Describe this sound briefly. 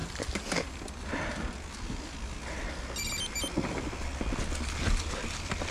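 Mountain bike ridden along a leaf-covered dirt trail: tyres running over dirt, leaves and roots, with the bike clicking and rattling over bumps over a low wind rumble on the microphone.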